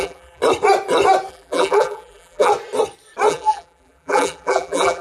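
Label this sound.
dog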